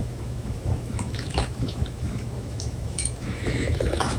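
A dog chewing on a chew, faint and sparse: a few soft, scattered clicks over a low hum.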